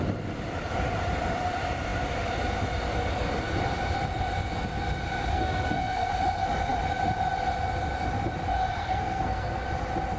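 JR East E217-series electric commuter train heard from inside the carriage while running: a steady whine holds level over a continuous rumble of wheels on track.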